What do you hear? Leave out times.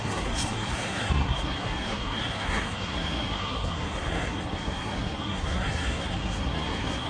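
Steady low rumble of distant town noise with a faint, steady high whine.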